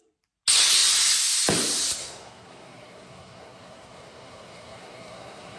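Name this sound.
air compressor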